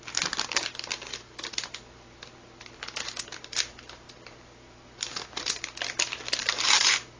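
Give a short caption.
Plastic packaging crinkling and tearing as a pack of tteokbokki rice cakes is opened by hand, with irregular sharp clicks and light knocks in between.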